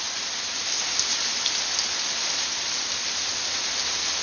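Heavy rain pouring onto paved ground standing in water and onto garden plants: a steady dense hiss, with scattered sharp ticks of nearby drops.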